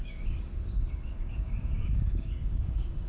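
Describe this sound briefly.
Lakeside ambience.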